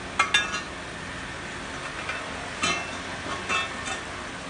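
Bent steel tubes clinking and ringing as they are handled and knocked together on a concrete floor: a pair of sharp metallic clinks about half a second in, then several more around three to four seconds. A steady workshop hum runs underneath.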